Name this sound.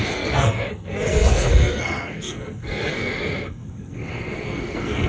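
breathing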